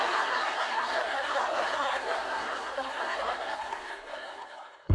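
Canned crowd laughter that starts after a moment of silence and fades away over about five seconds.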